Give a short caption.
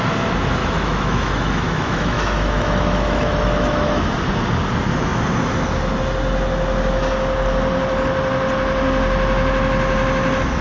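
Storm wind blowing hard in a continuous rush with a heavy low rumble.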